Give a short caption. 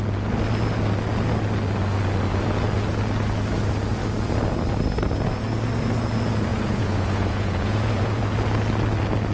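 Camera drone's propellers and motors humming steadily at close range, a strong low hum with a thin high whine above it that wavers slightly in pitch now and then.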